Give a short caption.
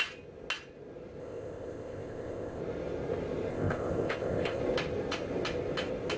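Hand hammer striking a red-hot steel bar on an anvil to draw out a forged hummingbird's beak: a few single blows.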